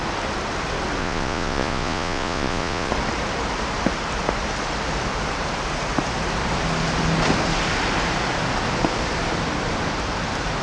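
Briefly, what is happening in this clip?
Steady hiss of a city street in falling wet snow.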